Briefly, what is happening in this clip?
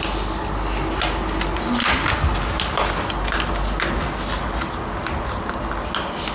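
Sheet of grid notebook paper being folded and creased by hand on a hard floor: scattered sharp crinkles and taps.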